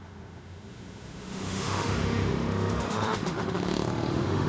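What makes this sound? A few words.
motorcycle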